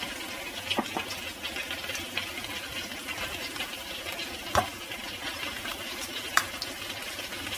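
Creamy carbonara sauce simmering in a frying pan on a gas stove, with a steady bubbling hiss and a few sharp pops. The loudest pop comes about five seconds in.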